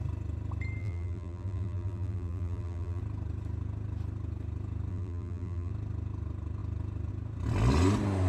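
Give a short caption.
Skoda Octavia I's 1.8T 20-valve turbocharged four-cylinder (AUM, 150 hp) through an aftermarket RM Motors downpipe, with the centre muffler cut out and only the rear silencer left.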